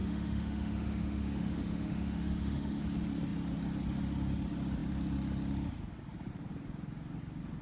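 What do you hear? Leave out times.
Wooden river longboat's engine running steadily under way.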